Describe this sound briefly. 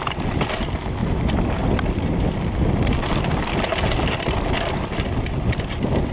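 Mountain bike riding down a dirt singletrack: tyres crunching over dirt and dry brush, the bike rattling and clicking over bumps, and wind buffeting the microphone.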